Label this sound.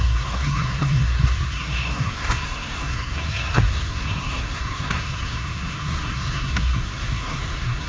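wind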